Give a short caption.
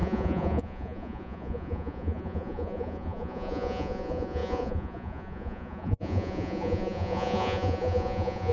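Multi-tone air horns on a bus blaring in long, repeated blasts of several pitches over a steady rumble of road and engine noise. The sound breaks off abruptly a few times.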